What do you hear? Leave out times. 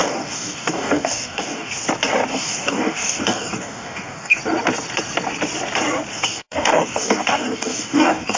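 Sewer inspection camera's push cable being fed down the line by hand.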